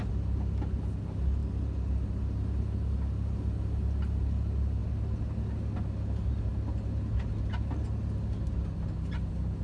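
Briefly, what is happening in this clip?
Jeep driving slowly over a rough dirt trail, heard from inside the cab: a steady low engine and road drone, with scattered light clicks and knocks as it rolls over the bumps.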